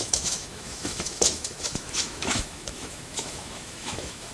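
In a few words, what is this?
puppy paws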